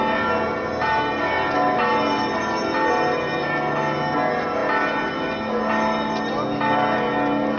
Easter Procession at Cathedral Sq, Vilnius, bells, orchestra, crowd talks
easter, procession, church bells, capital, liturgy, priest, orchestra, crowd, Vilnius